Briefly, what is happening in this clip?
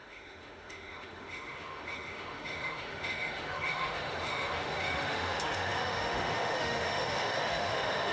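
Conrail freight locomotive's air horn sounding for the crossing: a brief blast, two long blasts, a short one and a final blast.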